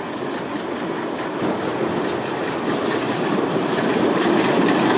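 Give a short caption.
Metre-gauge Mallet steam tank locomotive 99 5906-5 and its coaches rolling into the station.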